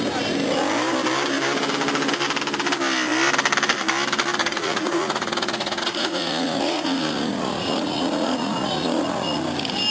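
Several motorcycle engines revving, their pitch rising and falling again and again over one another, with a crowd in the background.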